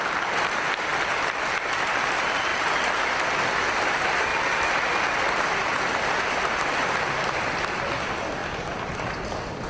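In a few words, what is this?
applause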